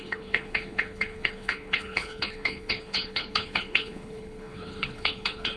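Rose-ringed parakeet making a rapid series of short, sharp sounds, about four to five a second, pausing about three and a half seconds in and then starting again.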